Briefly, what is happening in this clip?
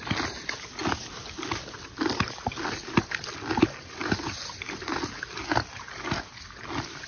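Ponies munching hay up close.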